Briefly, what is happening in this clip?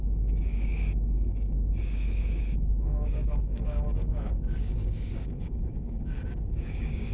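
Running noise of a Pesa SunDeck double-deck passenger coach in motion, heard inside the lower-deck cabin.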